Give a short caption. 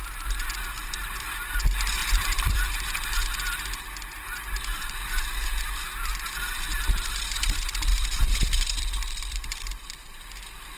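Mountain bike descending a rough gravel and dirt trail at speed, heard from a bike-mounted camera: wind rumbling on the microphone, tyres crunching over gravel and the bike rattling, with sharp knocks over bumps several times.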